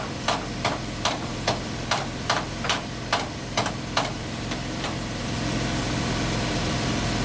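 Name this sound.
engine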